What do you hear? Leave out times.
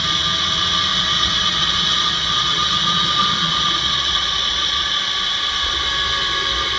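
Zipline trolley pulleys running along the steel cable.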